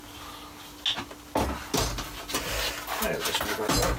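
A few short, sharp knocks and clicks from a glass bottle and a drinking glass being handled on a wooden workbench: a small click about a second in, the loudest knock about one and a half seconds in, another at two seconds and one more near the end.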